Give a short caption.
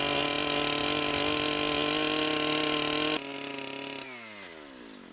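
Gas chainsaw running at full throttle, sawing kerfs across a squared log to cut a half dovetail notch.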